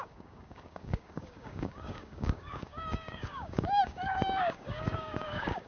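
Young rugby players calling and shouting to each other across the pitch during open play, including one longer held call about halfway through, with scattered low thuds of running feet on grass.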